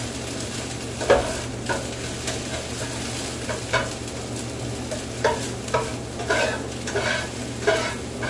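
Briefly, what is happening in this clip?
Onions sizzling in a frying pan.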